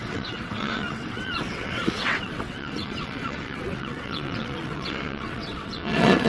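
Birds calling outdoors: many short chirps throughout, with a louder, noisier call about two seconds in and the loudest one near the end.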